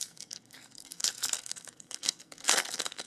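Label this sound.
foil wrapper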